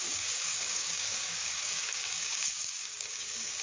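Sliced potatoes sizzling in hot oil in a kadhai, a steady hiss with small scattered crackles, as a spice masala is sprinkled over them.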